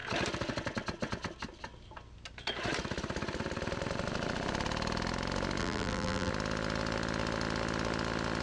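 An engine sputtering with sharp irregular pops for about three seconds, then catching and running with a fast even pulse, its pitch rising and levelling off, before cutting off abruptly at the end.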